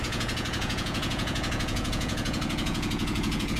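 A river boat's inboard engine running steadily with a fast, even pulsing beat, heard from up on the boat's roof, where the metal dampens the engine and makes it surprisingly soft.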